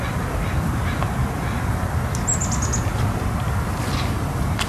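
Outdoor ambience with a steady low rumble and a bird calling faintly, including a quick high chirping trill about two seconds in. A short sharp knock sounds near the end.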